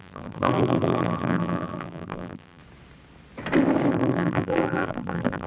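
The lion of the MGM trademark logo roaring twice: one roar about two seconds long starting under a second in, and a second starting about halfway through that runs on past the end. Under the roars is the steady hiss and crackle of an old film soundtrack.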